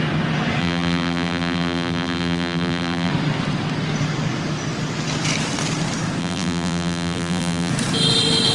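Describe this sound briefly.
Steady background hum.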